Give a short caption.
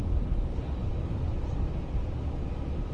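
Steady low rumble inside the cabin of an Airbus A320 jet airliner as it taxis, with its engines running at low power and no spool-up.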